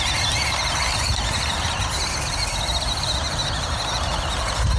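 Stock electric motor and gearbox of a WPL C24-1 1/16 RC truck whining as it drives through long grass: a high, wavering tone over a low rumble.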